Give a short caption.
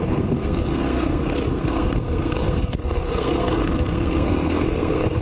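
Honda trail bike's engine running under constantly changing throttle as it is ridden over a rough, rocky dirt track, with the engine note rising and falling and the bike rattling over the stones.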